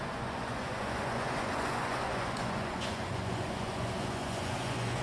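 Betts vertical turret lathe with a 108-inch table running under power, its table turning: a steady mechanical hum with a low drone that grows stronger toward the end, and a couple of faint clicks about halfway.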